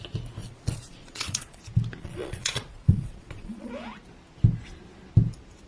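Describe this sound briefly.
Hands gluing torn paper pieces onto a sheet with a glue stick: paper rustling and crackling, and a series of irregular soft knocks as the glue stick and pieces are set down and pressed onto the table.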